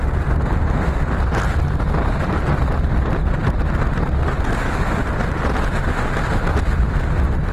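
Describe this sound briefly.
Car driving steadily along a road: continuous engine and tyre noise with a deep rumble, heard from a camera riding on the car.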